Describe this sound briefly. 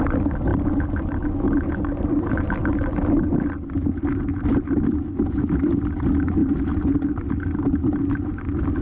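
Mountain bike rolling down a rocky trail, heard from a camera on the rider: a loud, steady rumble of knobby tyres and wind on the microphone, broken by frequent short rattles and knocks as the bike goes over rocks.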